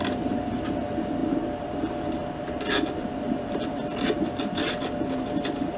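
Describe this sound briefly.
A mass of honeybees humming steadily as a package of bees is shaken out onto the hive frames.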